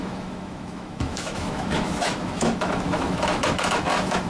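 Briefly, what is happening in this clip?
Sharp clicks, taps and rustles of a model airplane's wing being handled and fitted onto its fuselage. A few single clicks come first.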